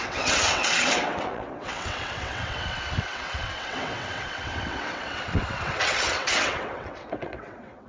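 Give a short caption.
Power screw gun driving self-drilling screws into light-gauge galvanized steel roof truss members, in a run of loud bursts with short pauses between them.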